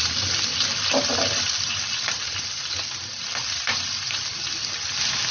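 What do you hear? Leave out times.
Sliced onions and slit green chillies sizzling in hot oil in a frying pan, a steady hiss with a few light knocks as they are stirred.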